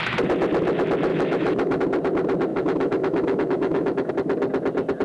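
Mounted machine gun firing in long, unbroken bursts at about ten shots a second, starting about half a second in, with a steady drone underneath.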